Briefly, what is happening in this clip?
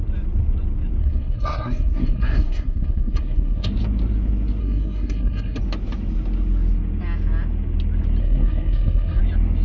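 City bus driving, heard from inside the cabin: a steady low rumble of engine and road that eases briefly a couple of times, with faint voices now and then.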